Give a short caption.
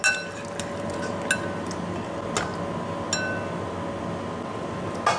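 A few light clinks of a utensil against the plate and steamer pot as spareribs are lifted out.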